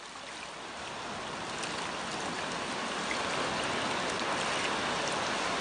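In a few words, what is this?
ocean waves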